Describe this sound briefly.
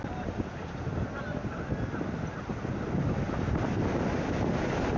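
Wind buffeting a handheld camera's microphone in loud, gusty rumbles.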